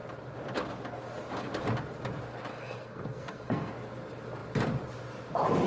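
Bowling alley ambience: a steady mechanical hum from the ball return, with scattered hard knocks and clacks over it. The loudest knock comes a little before the end, and a longer clatter follows right at the end.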